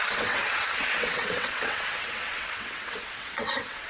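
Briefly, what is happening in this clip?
Shredded cabbage and pumpkin sizzling in a hot wok as they are stirred and tossed with a metal ladle and spatula.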